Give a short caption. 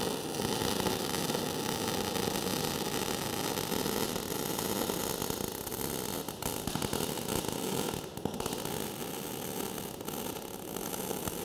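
MIG/MAG welding arc running along the joints of a steel angle-profile frame.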